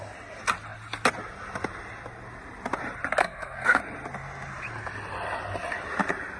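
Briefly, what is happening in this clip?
Skateboard wheels rolling on concrete with a dozen or so sharp clacks of the board snapping and landing on the hard surface.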